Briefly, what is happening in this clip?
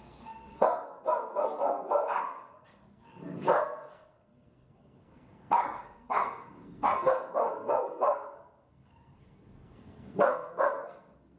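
Dog barking, in single barks and in quick runs of five or six.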